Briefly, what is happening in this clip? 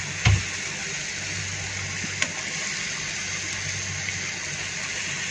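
Tomato-and-tamarind curry gravy simmering faintly in an aluminium pan on a gas stove, a low steady bubbling.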